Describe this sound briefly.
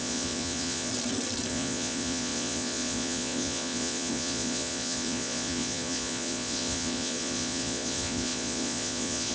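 Kitchen sink tap running steadily at full flow, water streaming into the sink.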